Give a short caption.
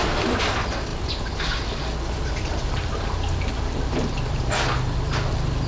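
A few short handling noises as ingredients are picked out of a bowl beside the cooking pot, over a low steady hum.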